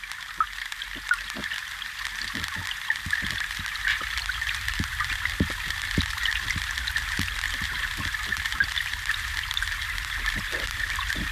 rain comes. we stand under the bridge and listen underwaters of river Neris. shits and trashs flows and hit my hydrophone...
Vilniaus miesto savivaldybė, Vilniaus apskritis, Lietuva, 28 September 2019